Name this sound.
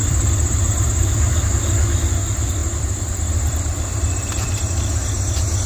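freight train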